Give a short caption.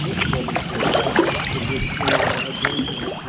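Kayak paddle strokes: the blade dipping and pulling through the water, with splashing, dripping and water lapping at the hull. A few brief high whistle-like notes sound over it.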